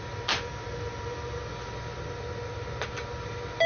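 Steady hum of the 8088 XT clone's cooling fan and drives, with a sharp click about half a second in and a lighter one about three seconds in. Near the end, a short, loud single-tone beep from the PC speaker: the POST beep as the machine restarts.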